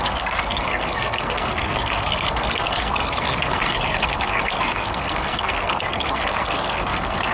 Esher, UK - Black Pond
Recording using Zoom 5, Rode NTG2 - microphone facing the ground